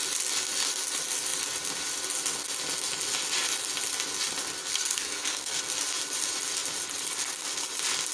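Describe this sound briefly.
Stick (MMA) welding arc crackling steadily for the whole stretch as a Monolit electrode burns at about 150 amps on a DEKO 200 inverter welder; the arc holds without going out.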